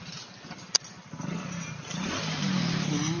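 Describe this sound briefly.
A motor vehicle engine passing.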